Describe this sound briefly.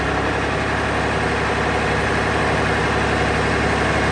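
Tier 4 diesel engine driving a belt-driven 4-inch gravel pump, throttled back toward 900 rpm.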